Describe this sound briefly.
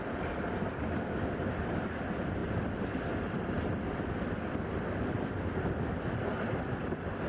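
Locomotive-hauled passenger train running along the track at speed, heard from a carriage window.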